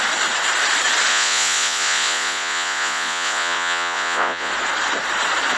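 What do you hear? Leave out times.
Strong blizzard wind.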